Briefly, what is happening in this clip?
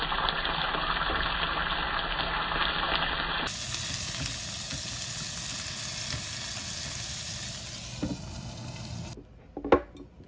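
Food sizzling in oil in a frying pan, a steady hiss that carries on through several edited cuts.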